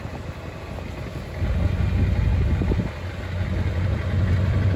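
Ford F-350 pickup's engine running as the truck backs in slowly, its rumble swelling about two seconds in and again near the end.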